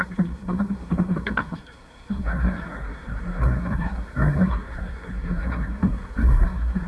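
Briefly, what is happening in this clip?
Water sloshing and clothes tumbling in a running LG washing machine drum, heard from inside the drum: an uneven, surging low rumble that swells and falls with each turn.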